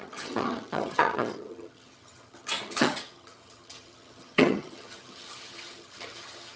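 A kitchen cupboard door being opened and shut, with soft knocks and shuffles from handling things inside, and one sharp knock about two-thirds of the way through.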